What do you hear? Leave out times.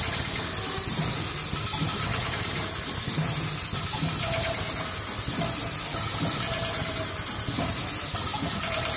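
A row of automatic vertical powder stick-pack packaging machines running together: a steady mechanical hum under a constant hiss.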